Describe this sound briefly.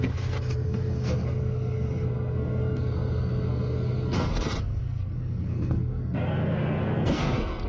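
Tank engine running loud and steady with a low hum, broken by a few sharp cracks of the main gun firing, picked up close by a camera mounted on the turret.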